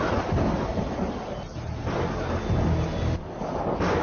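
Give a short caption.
Thunder and heavy rain of a storm.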